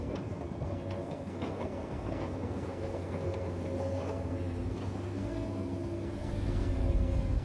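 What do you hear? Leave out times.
Electric motors and gearboxes of a radio-controlled model excavator whirring as it digs and swings. The whine changes pitch and cuts in and out as the different functions are worked, over a steady hum and scattered clicks.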